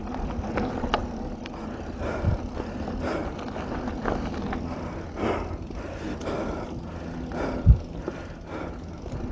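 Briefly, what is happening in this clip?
Mountain bike rolling down a dirt singletrack: steady tyre and trail noise with frequent short knocks and rattles as the bike goes over bumps.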